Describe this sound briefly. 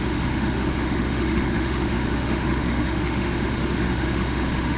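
Unimog 416's diesel engine idling steadily while its air compressor fills a tire.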